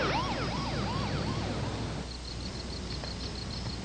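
Fire truck siren yelping, its pitch sweeping up and down about two to three times a second, fading out a little past halfway, with a low steady rumble underneath.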